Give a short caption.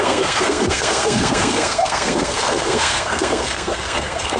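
Water splashing and sloshing as a person wades through a shallow river and plunges her hands in to grab at fish.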